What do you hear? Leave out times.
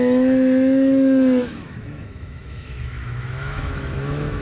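Polaris Axys RMK 800 snowmobile's two-stroke twin engine revving up and holding at high revs under load in deep snow.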